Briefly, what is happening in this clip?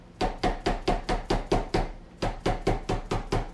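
Rapid mallet blows on a zinc sheet, folding it down over the edge of a wooden table-top substrate.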